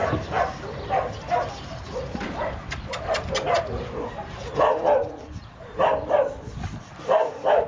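Puppies yipping and whining, short high calls coming over and over, with a few sharp clicks about two and a half seconds in.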